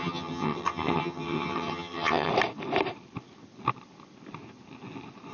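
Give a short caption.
Handling noise: jackets and a cloth rustling close to the microphone, with a few sharp knocks and taps, while a small fish is gathered up off the wooden deck boards in a cloth.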